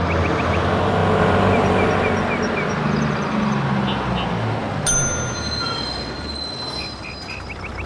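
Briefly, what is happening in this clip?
A diesel bus growing louder as it approaches and pulls up, its engine noise swelling and easing.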